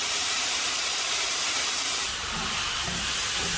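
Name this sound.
steam locomotive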